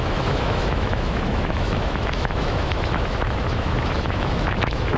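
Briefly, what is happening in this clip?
Wind buffeting the microphone of a skier's camera during a fast downhill run, mixed with skis running over packed, groomed snow.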